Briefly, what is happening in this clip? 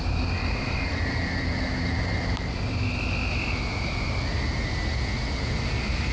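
Frogs calling.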